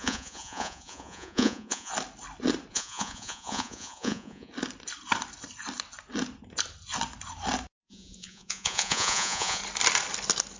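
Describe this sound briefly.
Bites and chewing of a block of green-tinted, packed crushed ice: a dense run of crisp crunches.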